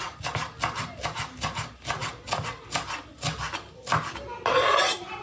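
Chef's knife chopping dill on a bamboo cutting board, quick even knocks about four or five a second. Near the end, the knife blade is scraped across the board several times, pushing the chopped herbs into a glass bowl.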